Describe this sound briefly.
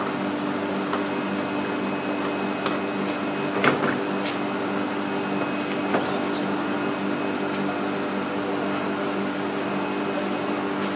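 Steady mechanical hum of aquarium pumps and filtration equipment, with a few faint clicks and knocks.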